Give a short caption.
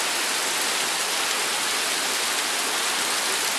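Heavy tropical downpour, a steady, even hiss of rain pouring onto paving, foliage and tent roofs, unchanging throughout.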